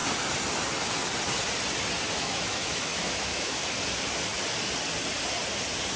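Steady loud rush of water from a walk-through vortex tunnel, a curtain of water swirling around the walkway.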